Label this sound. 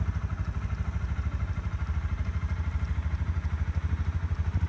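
motorcycle engine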